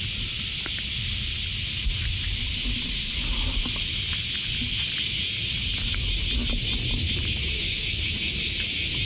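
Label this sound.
cicada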